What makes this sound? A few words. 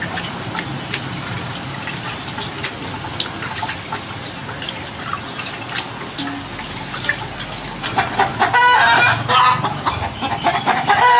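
chickens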